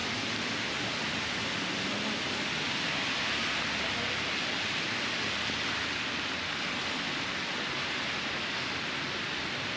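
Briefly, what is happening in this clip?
Heavy rain falling on an open umbrella overhead and on the wet street, a steady even hiss, with a faint low hum of traffic beneath.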